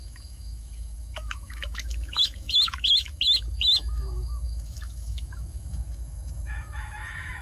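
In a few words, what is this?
duckling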